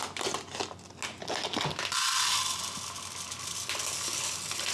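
Kitchen handling sounds at a stainless-steel sink: clicks and knocks as a pot is handled, then a plastic bag of rice crinkling and dry rice grains rushing as they are scooped and poured, loudest about two and a half seconds in.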